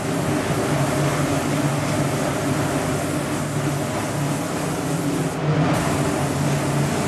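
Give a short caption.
Paint spray gun hissing steadily as it sprays single-stage paint, with the hiss brightening in several short spells, over a steady low hum.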